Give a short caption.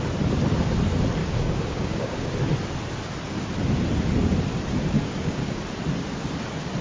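Steady heavy rain hissing throughout.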